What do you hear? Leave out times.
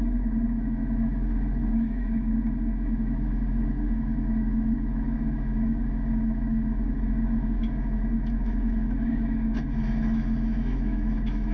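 Sea-Doo GTR 215 jet ski's supercharged three-cylinder four-stroke engine idling steadily as the craft creeps along at low speed.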